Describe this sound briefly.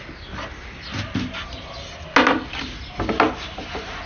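Wooden rolling pin rubbing and knocking on a wooden board as dough is rolled out thin.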